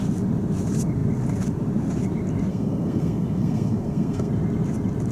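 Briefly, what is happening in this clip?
Steady wind rumble on the microphone, with sharp smacks of a softball into a catcher's mitt.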